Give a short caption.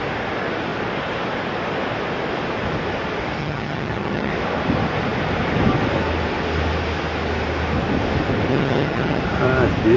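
Steady wash of breaking ocean surf with wind on the microphone, and faint distant voices now and then.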